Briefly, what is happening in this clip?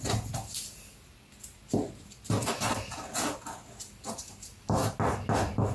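Purple glue stick rubbed back and forth over paper in quick repeated strokes, faint.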